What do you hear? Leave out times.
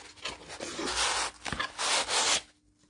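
Polystyrene and plastic packaging being pulled apart and handled.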